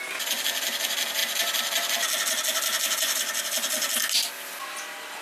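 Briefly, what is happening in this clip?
Coping saw cutting a clear plastic strip clamped in a bench vise.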